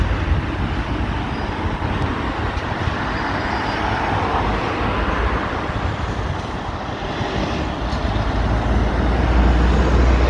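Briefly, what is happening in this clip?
Scania tipper truck's diesel engine running as it drives through a roundabout, getting louder as it passes close.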